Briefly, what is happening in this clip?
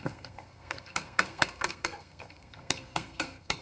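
Kitchen clatter: utensils clicking and scraping against bowls and dishes.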